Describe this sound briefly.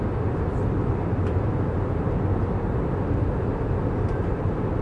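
Steady cabin noise inside an airliner: an even, low rushing drone of engine and air noise that does not change.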